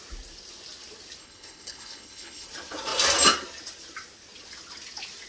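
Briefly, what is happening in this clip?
Kitchen sink tap running while hands are washed under it.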